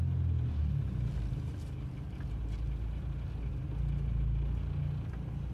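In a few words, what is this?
car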